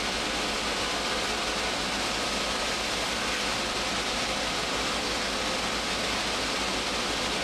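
Steady rush of air from the car capsule's inflation fan, which runs continuously to keep the bubble inflated.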